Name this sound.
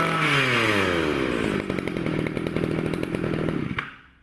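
brush cutter engine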